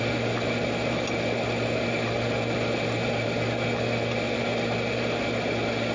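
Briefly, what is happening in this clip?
1971 Evinrude 6 hp two-cylinder two-stroke outboard motor running at a steady cruising throttle, pushing a jon boat along; its pitch holds even with no change in speed.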